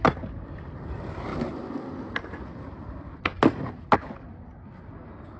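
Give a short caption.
Skateboard wheels rolling over a hard court surface, broken by sharp clacks of the board striking.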